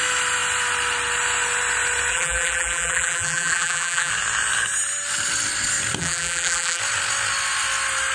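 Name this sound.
toy motor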